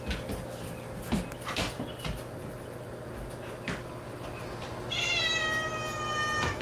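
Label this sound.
cat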